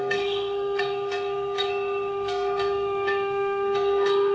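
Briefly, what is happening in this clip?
A conch shell (shankha) blown in one long, unbroken, steady note.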